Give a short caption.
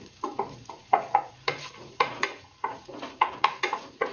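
Garlic frying in olive oil as it is stirred to brown. The utensil scrapes and knocks against the pan in quick, irregular strokes over a light sizzle.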